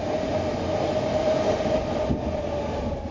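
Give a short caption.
Stockholm Metro C6 subway car running between stations, heard from inside the car.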